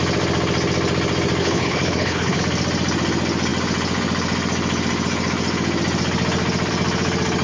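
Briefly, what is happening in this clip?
Yanmar TF 95 single-cylinder horizontal diesel engine running steadily with an even firing beat.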